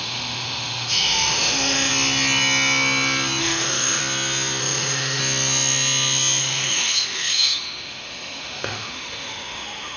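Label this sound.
table saw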